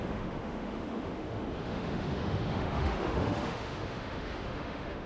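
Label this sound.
wind and surf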